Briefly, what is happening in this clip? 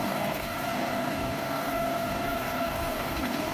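Ride-on concrete floor grinder's electric motors running with a steady whine.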